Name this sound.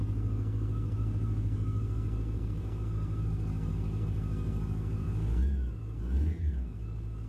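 motorcycle exhaust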